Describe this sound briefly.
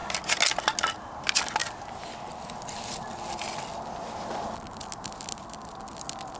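Wood fire in a small wire-frame fire pit crackling and hissing.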